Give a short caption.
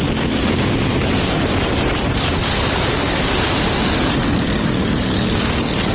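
Motor vehicle engines running, a loud steady drone.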